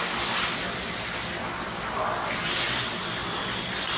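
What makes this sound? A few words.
water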